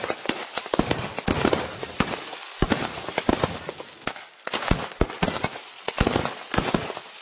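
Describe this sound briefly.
Aerial fireworks display by Pirotecnia Ricardo Caballer (RICASA).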